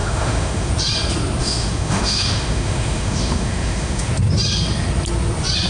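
Short high chirps repeated about once a second, with a soft thud about four seconds in and a sharp click just after.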